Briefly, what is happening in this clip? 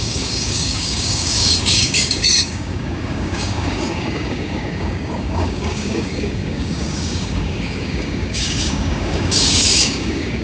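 CSX intermodal freight train's double-stack well cars rolling past at close range: a steady rumble of steel wheels on rail.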